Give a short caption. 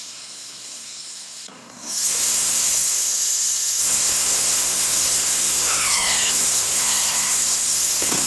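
Compressed air rushing through the nozzle of a homemade graphite-electrode arcjet thruster on a test firing.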